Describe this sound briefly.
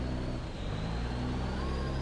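Chao Phraya Express boat's diesel engine running loud.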